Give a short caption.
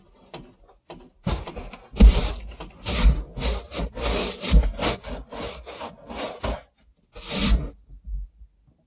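Ice being scraped off a car's iced-over window glass: irregular runs of scraping strokes.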